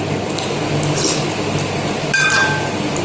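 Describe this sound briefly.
Metal spoon clinking against a ceramic soup bowl while scooping soup.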